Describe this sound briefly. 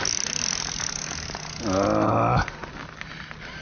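Mountain bike rolling slowly over a gravel path, its tyres crunching faintly.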